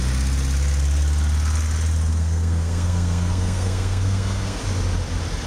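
A motor vehicle engine running steadily close by, a low even hum that changes slightly about four and a half seconds in.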